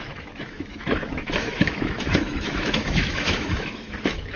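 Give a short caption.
Mountain bike rattling over a rough dirt trail: a steady rolling rush broken by irregular knocks and clicks from the bike jolting over the ground.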